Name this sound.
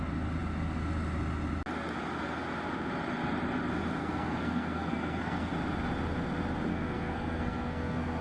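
motor grader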